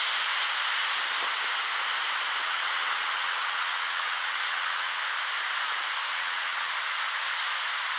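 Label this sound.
ocean surf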